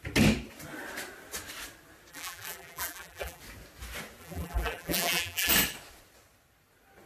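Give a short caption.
A person moving about on foam floor mats: soft footsteps and handling knocks.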